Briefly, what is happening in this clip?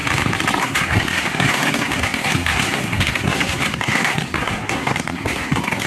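A long string of firecrackers burning along the ground, going off in a rapid, unbroken run of sharp bangs and crackles.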